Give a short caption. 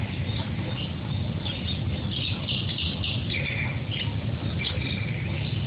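Small birds chirping in short repeated calls over a steady low rumble of outdoor background noise.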